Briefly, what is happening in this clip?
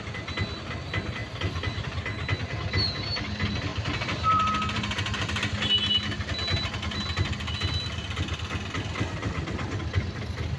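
Vehicle engine running with road and traffic noise, heard from inside a moving vehicle in slow night traffic: a steady, dense low rumble.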